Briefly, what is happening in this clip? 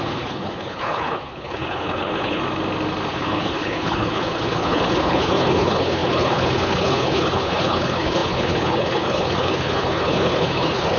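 Belarus tractor's diesel engine running under load as it drags a leveller through a flooded, muddy field, with its rear tyres churning through water and mud.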